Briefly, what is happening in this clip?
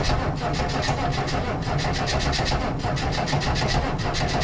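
1996 Chevrolet K1500's 6.5L turbo-diesel V8 cranking in the cold with a steady pulsing beat, struggling to catch and fire, out a straight-piped exhaust. It is hard-starting because the glow plugs are bad.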